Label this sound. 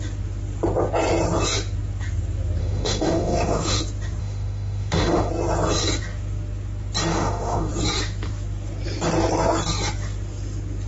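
spatula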